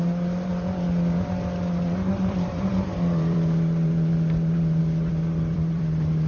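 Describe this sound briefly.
Outboard jet motor pushing a jon boat upriver at speed, heard from aboard.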